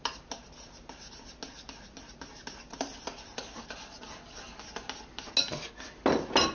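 Metal spoons clinking and scraping against ceramic mixing bowls while cake batter is stirred, in a run of irregular light clicks. A few louder clinks come near the end.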